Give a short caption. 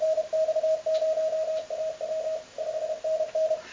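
Morse code (CW) received on an Elecraft K3 shortwave transceiver: a mid-pitched beep keyed on and off in dots and dashes over faint band hiss.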